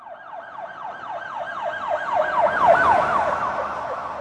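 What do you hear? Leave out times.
A siren in a fast yelp, each sweep quickly falling in pitch and repeating in quick succession.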